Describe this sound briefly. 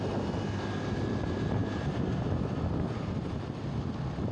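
Bajaj Boxer BM 125 X motorcycle's single-cylinder engine running steadily while riding, mixed with wind rushing over the microphone.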